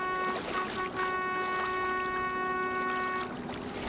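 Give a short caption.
Boat diesel engine running steadily over river water wash.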